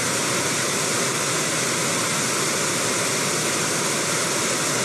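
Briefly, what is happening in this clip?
Steady rush of river rapids, water pouring over rocks in a continuous, unchanging roar of white water.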